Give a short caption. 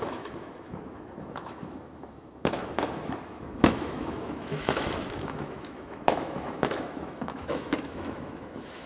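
Fireworks and firecrackers going off in an irregular, continuous run of bangs and crackling. A few sharper, louder bangs stand out above the rest.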